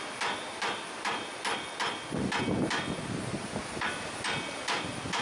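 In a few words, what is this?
hammer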